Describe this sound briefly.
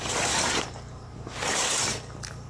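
A metal pipe being pushed in strokes through the fabric sleeve of a tarp shelter cover.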